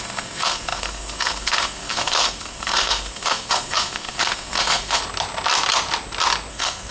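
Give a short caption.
A plastic 3x3 puzzle cube being turned at speed.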